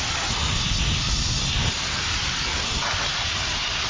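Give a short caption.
Abrasive blast nozzle running continuously, a loud steady hiss of compressed air and grit striking the steel tipper body, stripping rust and paint back to bare steel.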